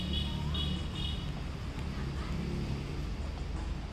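Road traffic, with vehicle engines running in a steady low hum. Three short, high beeps sound in quick succession in the first second and a half.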